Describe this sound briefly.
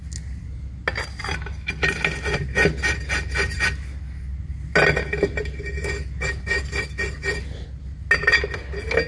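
Hand socket ratchet clicking in quick runs as the bolts of the cover plate over the injection-pump drive gears are turned in, with small metal clinks of the bolts and tools.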